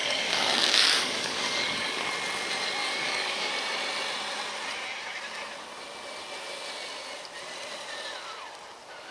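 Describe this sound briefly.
Traxxas TRX-4 RC crawler's electric motor and geared drivetrain whining, the pitch rising and falling with the throttle.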